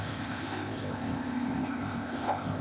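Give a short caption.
Sany hydraulic crawler excavator's diesel engine running steadily while it digs mud from a shallow ditch, its pitch wavering as the arm and bucket work.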